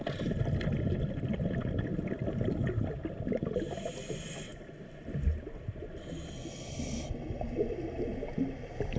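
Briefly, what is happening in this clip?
Scuba diver breathing through a regulator underwater.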